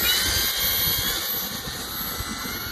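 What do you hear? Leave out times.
Electric brushless motor and propeller of an E-flite Air Tractor RC plane whining, the pitch climbing in steps as the throttle is opened for the takeoff roll. The whine fades as the plane moves off down the runway, with gusts of wind rumbling on the microphone early on.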